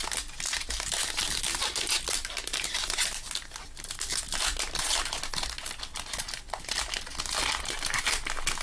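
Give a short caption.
Foil trading-card pack wrapper crinkling as it is torn open and the cards are pulled out, a dense, continuous crackle.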